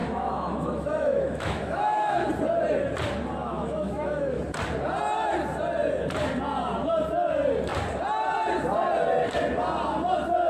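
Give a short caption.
A crowd of men chanting a noha in unison, led over a microphone.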